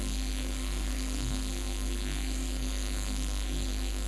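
Steady electrical mains hum with an even hiss underneath, a constant buzz in the recording with no other distinct sound.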